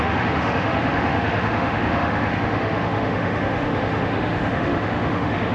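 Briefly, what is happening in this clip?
The engine of a Laotian river slow boat running steadily, heard from on board.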